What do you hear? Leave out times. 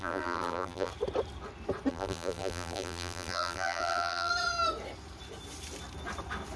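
Domestic chickens clucking.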